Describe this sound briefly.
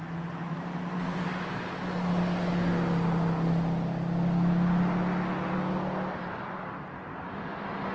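Audi Quattro rally car's five-cylinder engine driven hard, approaching and passing several times in succession. Its pitch climbs, drops with each gear change and climbs again.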